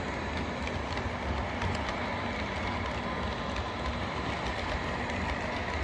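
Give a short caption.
H0 scale model train running along the layout track: a steady motor whine with scattered sharp clicks from the wheels on the rails.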